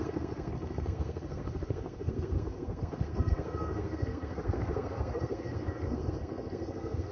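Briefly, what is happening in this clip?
A coaxial-rotor Kamov firefighting helicopter flying with a water bucket slung beneath it: a steady rotor beat under a high turbine whine.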